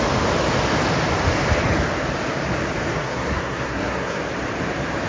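Sea water washing against shore rocks, a steady rush of surf, with wind gusting on the microphone; the hiss softens about one and a half seconds in.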